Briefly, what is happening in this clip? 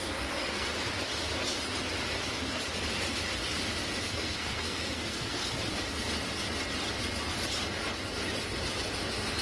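Siemens ER20 Hercules diesel locomotive's horn.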